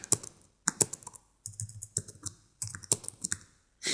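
Computer keyboard being typed on: sharp key clicks in short, irregular runs with brief pauses between.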